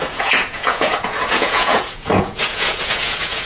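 A small cardboard box being opened by hand and a power adapter taken out of its packaging: irregular rustling, crinkling and small scrapes and clicks, with a thump about two seconds in.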